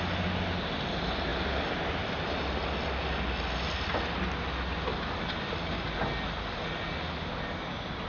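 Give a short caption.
Heavy diesel earthmoving machinery running steadily, with scattered clanks and knocks over the engine noise.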